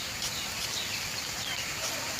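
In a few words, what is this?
birds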